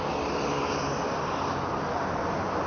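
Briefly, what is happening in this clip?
Steady road traffic noise from passing cars.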